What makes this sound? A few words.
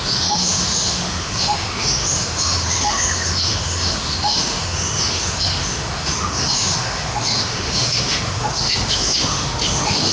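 birds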